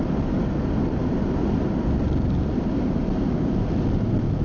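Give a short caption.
Fiat Coupe 20V Turbo's inline five-cylinder turbocharged engine running hard under load, heard from inside the cabin.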